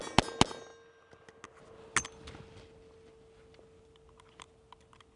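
Korth Mongoose double-action revolver fired in rapid succession, the last shots of a six-round string coming about five a second and ending within the first second. The cylinder is then opened and the empties ejected with a sharp metallic clack about two seconds in, followed by light metallic clicks and clinks of cartridges being handled and loaded.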